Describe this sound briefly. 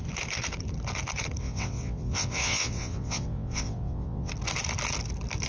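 3x3 puzzle cube being speed-solved: its plastic layers click and clack in rapid bursts of turns, with short pauses between the bursts.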